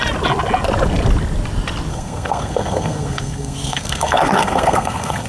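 Kayak paddle stroke: the blade dips into the water with a splash about four and a half seconds in, the loudest moment; the rest is faint water sound.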